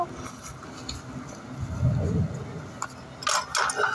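The last sung 'meow' of a line trails off at the start. A quiet stretch follows, with a faint low rumble about two seconds in and two sharp clicks near the end, about a third of a second apart.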